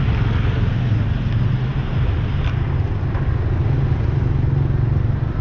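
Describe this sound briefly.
City street traffic: a steady hum of engines and tyres, with several vehicles passing close by.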